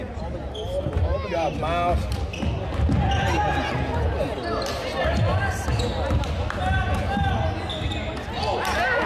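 Basketball dribbled on a hardwood gym floor, a series of bounces, under the steady chatter of spectators in the stands.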